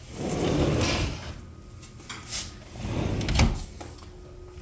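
An older sliding glass door rolling along its track twice, about half a second in and again about three seconds in. The second slide ends in a sharp knock.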